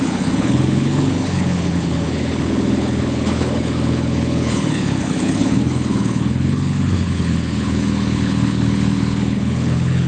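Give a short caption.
Gravely garden tractor's engine running under load while plowing snow, its pitch shifting a few times as the tractor works back and forth.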